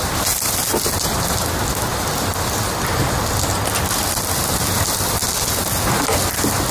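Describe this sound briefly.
Toy barbecue grill giving off a steady frying sizzle while its rack mists, with sharp clicks of plastic toy food skewers set on the rack.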